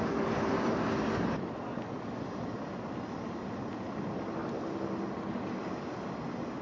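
Steady outdoor rumble and hiss with a faint engine-like hum, dropping abruptly in level about a second in.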